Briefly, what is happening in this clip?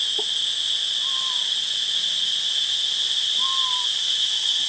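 Steady high-pitched insect drone in tropical forest, with a few short, bending calls now and then from a bird or animal.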